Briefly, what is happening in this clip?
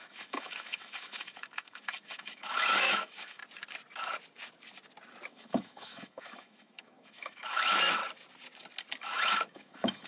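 Silk mawata tsumugi kimono fabric rustling and rubbing in irregular swishes as it is pinned and handled, with a few small sharp clicks in between.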